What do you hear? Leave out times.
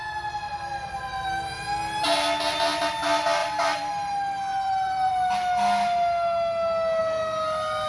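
Fire engine siren wailing.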